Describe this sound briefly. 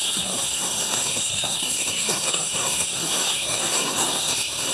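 Homemade saw driven by a hair-dryer motor, fitted with a cutting disc that is not meant for wood. The motor whines at speed.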